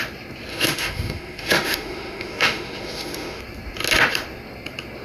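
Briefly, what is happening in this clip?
Serrated kitchen knife slicing a green chili pepper on a plastic cutting board.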